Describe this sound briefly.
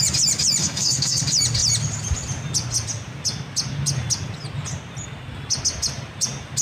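Sogon (sunbird) calls: fast, high chattering trills in three bouts.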